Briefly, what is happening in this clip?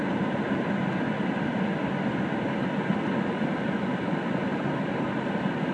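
Steady rushing noise inside a car's cabin as it drives: road, tyre and engine noise, even and unchanging.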